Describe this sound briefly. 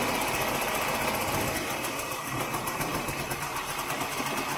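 Vintage Ski-Doo snowmobile's two-stroke engine running under way.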